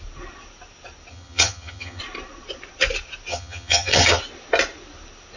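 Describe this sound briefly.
Scattered clicks and knocks of a Dell D6000 USB-C docking station's circuit board being worked loose from its housing by hand.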